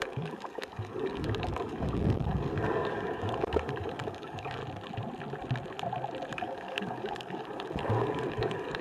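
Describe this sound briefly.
Underwater camera audio: a steady muffled water noise full of dense crackling clicks.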